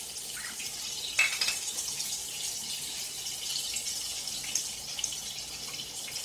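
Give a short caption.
Fish and fries sizzling in hot oil in pans on the stove: a steady sizzle with small crackling pops.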